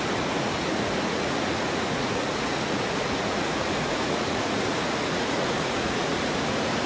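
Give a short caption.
Fast whitewater river rushing below, a loud, steady, unbroken noise of rapids.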